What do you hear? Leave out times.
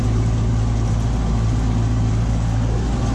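Tractor engine running steadily under load, driving a stalk mulcher through sunflower stalks: a constant low drone with no change in speed.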